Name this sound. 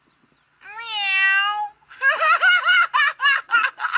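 laughter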